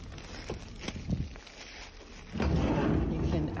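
A metal side door on a box-truck cargo body being unlocked and opened: a few faint clicks from the key and latch, then about two and a half seconds in a loud rumbling rush lasting about a second as the door is pulled open.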